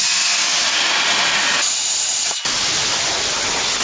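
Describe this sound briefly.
Miller Spectrum 875 plasma cutter, set on 35 amps, cutting through a metal bushing cup.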